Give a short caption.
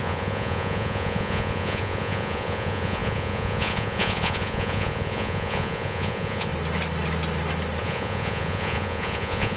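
Compact tractor engine running at a steady speed, driving an Imants Root Pruner through its PTO shaft as the rotor works through the turf. A few brief sharp clicks stand out over the steady drone.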